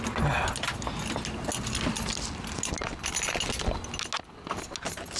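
Keys jangling with a series of sharp clicks and knocks as someone handles them while getting into a pickup truck's cab.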